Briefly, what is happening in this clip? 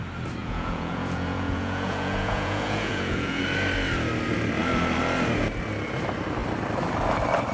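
Kawasaki Bayou KLF300 ATV's single-cylinder four-stroke engine running as it is ridden, its pitch rising and falling with the throttle.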